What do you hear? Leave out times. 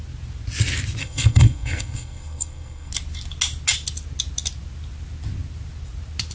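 Toy diecast truck body and base being handled and fitted together by hand: light clicks and scrapes of small metal and plastic parts.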